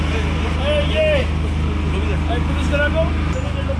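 Tractor's diesel engine idling steadily, a low even hum with a fine regular pulse, with faint voices of people talking behind it.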